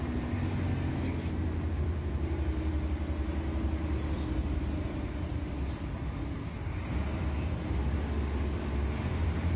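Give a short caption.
Intercity bus engine running with a steady low rumble.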